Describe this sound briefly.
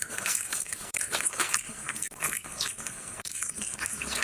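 Eating sounds: quiet, irregular wet smacks and clicks of chewing, with fingers squishing through rice and fish curry.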